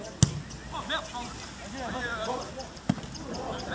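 Two sharp thuds of a football being kicked on grass, the first and loudest just under half a second in, the second about three seconds in, with players shouting across the pitch between them.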